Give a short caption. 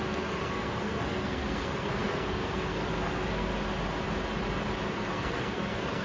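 Steady low hiss of room tone and microphone noise with a faint steady hum underneath.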